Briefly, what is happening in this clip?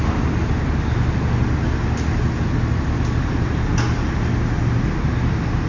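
Volvo EC300DL hydraulic excavator's diesel engine running with a steady low rumble as the machine travels slowly on its steel crawler tracks, with a few sharp clicks.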